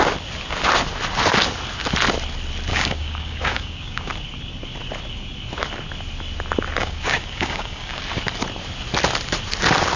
Soundscapes > Other
Footsteps on Gravel Outside near lake. NSW, Australia
Outside, Gravel, Footsteps